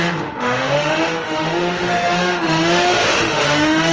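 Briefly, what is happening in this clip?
A drift car's engine revving hard, its pitch climbing and falling again several times as the throttle is worked, over a steady hiss of spinning, squealing tyres.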